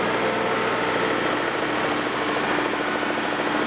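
Thermoplastic road-marking machine running steadily as it lays a solid white line of hot thermoplastic, a steady hiss over a low machine hum.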